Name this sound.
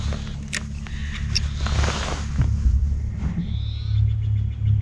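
fishing reel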